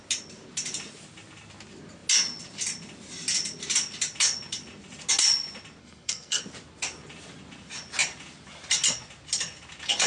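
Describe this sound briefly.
Hand tool clicking and tapping against the steel pipes of a greenhouse frame.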